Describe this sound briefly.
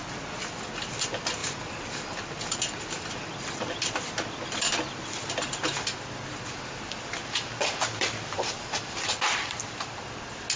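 Light clicks and taps of suspension fork parts being handled, spread unevenly.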